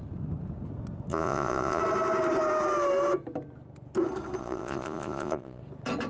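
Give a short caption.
SEA PRO electric anchor winch motor whining in five short runs, switched on and off in turn as it pays out the anchor rope.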